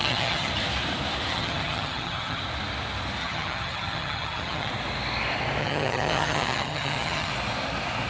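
Heavy truck's diesel engine pulling slowly up a steep grade: a low steady drone under road noise, growing a little louder about five and a half seconds in.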